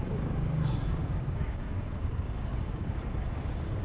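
Steady street traffic noise from a slow-moving jam of cars, pickups and motorbikes, with a low engine hum that stops about a second in.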